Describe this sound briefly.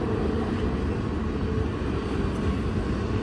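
Intermodal freight train's cars rolling past at steady speed: a continuous low rumble of steel wheels on rail, with a few faint, brief wheel squeals.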